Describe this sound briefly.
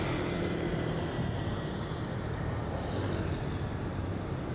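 Street traffic heard from a moving bicycle: motorbikes and cars running close alongside, under a steady rush of wind on the microphone.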